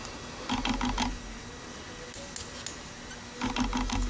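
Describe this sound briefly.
Pliers working a spring hose clamp as a fuel line is pushed back onto a scooter carburetor: a few short clusters of faint clicks and rustles.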